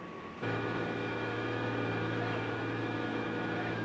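Flight-line ground support equipment running steadily under a B-52: a low engine drone with several high whining tones over it. It starts abruptly about half a second in.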